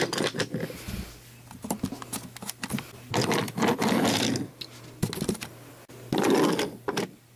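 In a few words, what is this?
toy train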